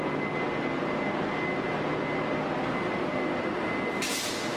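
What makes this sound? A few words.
electric train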